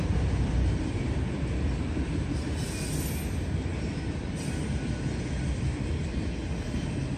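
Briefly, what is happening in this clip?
Autorack freight cars rolling past close by: a steady rumble and clatter of steel wheels on rail, with irregular sharper clanks and screeches.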